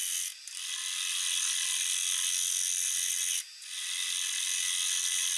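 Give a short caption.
A turning gouge cutting the face of a spinning wooden piece on a wood lathe.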